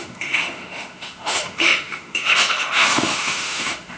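Metal fork tapping and scraping on a wooden cutting board while scooping up rice: a run of short taps, then a longer scrape in the second half, with chewing between.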